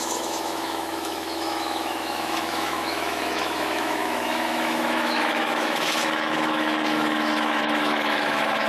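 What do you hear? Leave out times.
A distant engine's drone, a stack of steady tones that slowly shift in pitch while it grows steadily louder.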